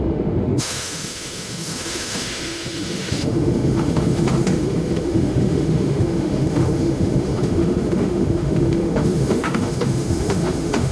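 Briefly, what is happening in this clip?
Sliced onions sizzling in hot oil in a stainless steel pot on a gas burner, with a spoon scraping and clinking against the pot as they are stirred.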